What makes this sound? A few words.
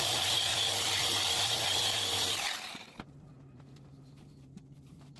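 orbital sander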